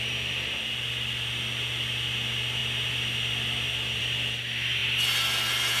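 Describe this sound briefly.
Table saw running with its blade spinning at a steady whine, as Jatoba (Brazilian cherry) boards are cut to length on a crosscut sled.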